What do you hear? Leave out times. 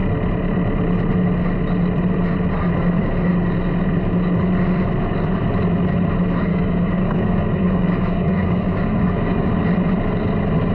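Engine of a small sand rail running steadily under way over sand, its pitch rising and falling slightly.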